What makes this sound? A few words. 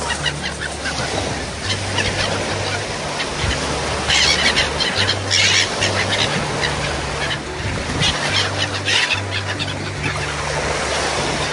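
gull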